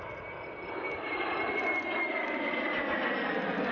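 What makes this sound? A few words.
aircraft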